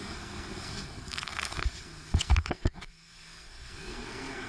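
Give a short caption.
Jet ski engine running, its pitch rising and falling with the throttle, over water spray and wind on the microphone.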